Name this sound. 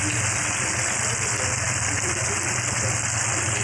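simmering stew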